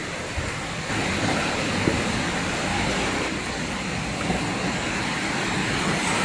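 Steady background rumble with a few sharp knocks about half a second, two seconds and four and a half seconds in, as heavy wooden beams are carried and set down on a concrete floor.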